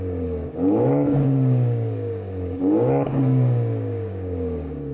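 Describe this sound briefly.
Ford Focus ST's turbocharged 2.0 L four-cylinder EcoBoost engine revved through a Borla Ford Performance exhaust: several quick blips, each rising sharply and falling back.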